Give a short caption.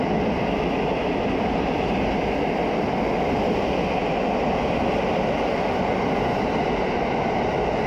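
JR West 683-series and 681-series limited-express electric train pulling out and accelerating past.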